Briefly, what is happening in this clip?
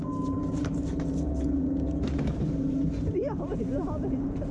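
Chairlift drive machinery at the loading station, giving a steady, loud hum.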